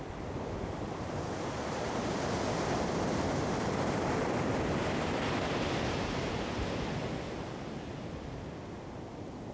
Sound of the waves, Traffic Sound, Thunder
Zoom H2n MS+XY
Taitung County, Taiwan, 8 September 2014, 14:21